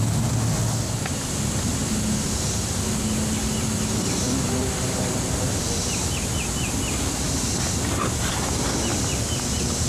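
Outdoor ambience of insects droning steadily at a high pitch, with short runs of bird chirps about six and nine seconds in and a few light clicks near the end.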